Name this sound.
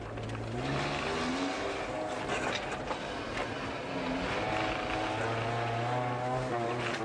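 car engine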